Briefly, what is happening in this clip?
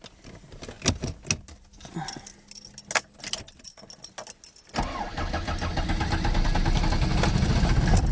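Mercedes 190's OM601 four-cylinder diesel being started from cold at about −15 °C. Scattered clicks and handling noise come first.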